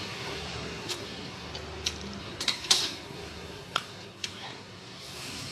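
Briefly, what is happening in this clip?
Metal spoon and fork clinking against a ceramic bowl as they are set down in it: a few separate sharp clinks.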